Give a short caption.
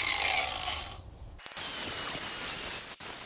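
Power tools working an epoxy-and-wood handle blank in short edited snippets. First a bandsaw runs with a loud steady whine.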